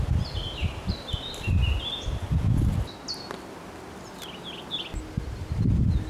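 Small songbirds chirping and singing outdoors, including a quick run of notes falling in pitch about half a second in. Several low rumbles, from wind on the microphone, are louder than the birdsong, the strongest about one and a half and five and a half seconds in.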